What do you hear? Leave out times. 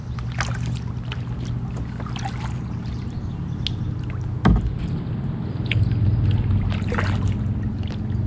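Canoe on the water: many scattered sharp knocks and splashy clicks of the paddle and water against the hull, over a low steady hum that shifts in pitch now and then.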